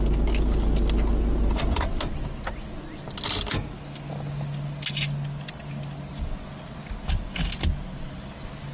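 Car engine idling with a steady low rumble, switched off about one and a half seconds in. Then keys jangle, with several sharp clicks and rattles.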